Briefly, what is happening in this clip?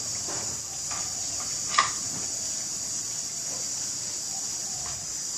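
Steady high-pitched insect chorus.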